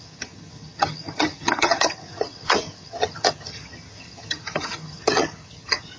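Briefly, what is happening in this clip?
Irregular sharp clicks and taps of a clear plastic container and small sticks being handled while a bird trap is set on the ground.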